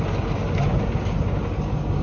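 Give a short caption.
Backhoe loader's diesel engine running steadily at work.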